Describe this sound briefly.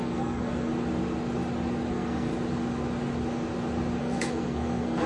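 Steady mechanical hum with a constant low tone, like a small motor or fan running.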